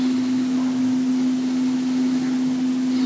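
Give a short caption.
A steady low hum at one even pitch.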